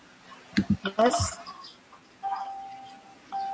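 A short spoken "yes" over a video-call line, then a steady mid-pitched tone held for about a second, breaking briefly and starting again near the end.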